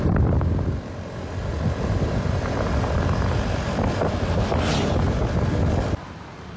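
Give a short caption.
Wind rushing over the microphone together with engine and road noise from a motorcycle riding at speed, loud and uneven.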